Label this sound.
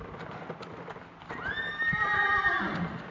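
horse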